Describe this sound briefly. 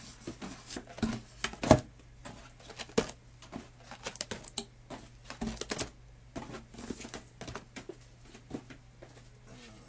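Shrink-wrapped cardboard boxes of trading cards being handled and set down on a table mat: irregular knocks and taps with crinkling plastic wrap.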